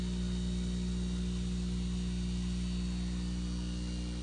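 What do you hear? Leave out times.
Steady low electrical hum with a stack of even overtones that holds throughout, swelling slightly in loudness now and then.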